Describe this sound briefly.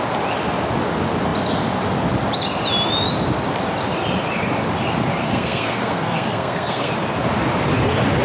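Outdoor rural ambience.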